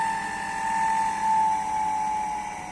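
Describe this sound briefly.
Three-phase induction motor running on single-phase power through a speed regulator, giving a steady high whine.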